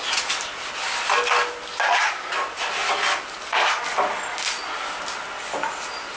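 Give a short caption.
Steel F-clamps being set on epoxy-glued wooden mast staves: irregular knocks and clicks of clamp bars and jaws against the timber. Between them, gloved hands rub along the wood, wiping and spreading epoxy.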